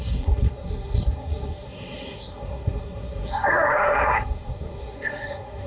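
A sheep bleats once, a single call about a second long a little past the middle, over faint low background noise.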